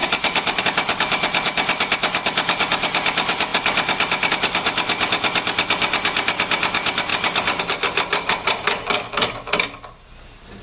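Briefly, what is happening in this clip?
Shop-built model steam engine running fast on compressed air, its cam-worked cross valve and rocker arm making a rapid, even clatter like a sewing machine.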